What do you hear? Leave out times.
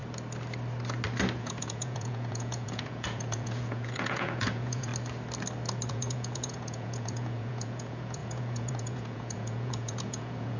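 Logitech G500s gaming mouse being handled and clicked: scattered small plastic clicks and quick runs of ticks, like button presses and scroll-wheel notches. A steady low hum sits underneath.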